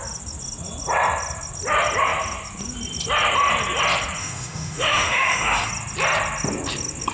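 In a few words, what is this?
tennis ball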